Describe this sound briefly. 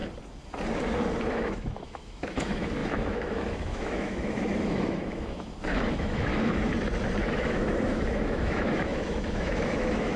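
Wind buffeting a handlebar-height action-camera microphone and the Trek Remedy 8 mountain bike's tyres rolling fast over a packed dirt and gravel trail, making a loud continuous rumble. It drops away briefly several times along the way.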